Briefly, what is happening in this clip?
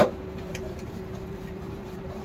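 Hands rubbing shampoo lather into a wet Shih Tzu's long coat: soft, faint wet rubbing.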